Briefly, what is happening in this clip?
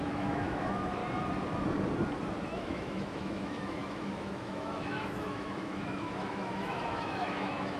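Voices of lacrosse players and onlookers calling out during live play, over a steady low hum that drops out and returns.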